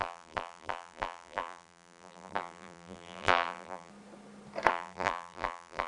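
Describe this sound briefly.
Chef's knife slicing celery stalks on a plastic chopping board.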